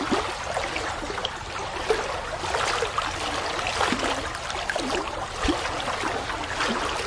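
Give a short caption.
Steady sound of running water, like a flowing stream, with small bubbling sounds throughout. It serves as the audible masking layer of a subliminal track.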